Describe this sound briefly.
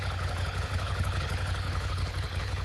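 Ducati Scrambler Icon's air-cooled 803 cc L-twin idling steadily.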